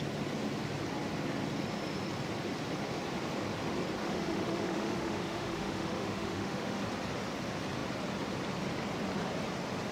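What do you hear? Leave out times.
Water running steadily in a thin sheet over a flat stone water feature and spilling into its edge channel: an even, continuous hiss.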